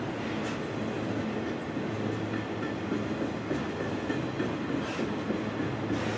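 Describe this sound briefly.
Freight train of autorack cars passing close by: a steady rumble of steel wheels on rail with the clickety-clack of wheels over rail joints.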